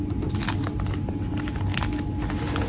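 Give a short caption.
A peel pack being handled and pulled apart.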